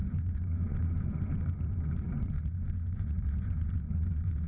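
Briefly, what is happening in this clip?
Steady low rumble of wind buffeting and road vibration picked up by a GoPro Hero 3 mounted on a road bike as it rides along.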